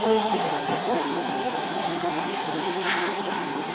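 Train running, heard from inside the carriage: a steady hum of several tones that slowly slide in pitch, with a brief hiss about three seconds in.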